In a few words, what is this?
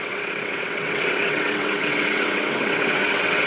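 tractor engine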